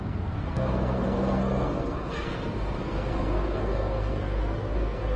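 Busy city street traffic, with a heavy vehicle's engine running close by in a steady low drone from about half a second in. A short high beep sounds briefly near the middle.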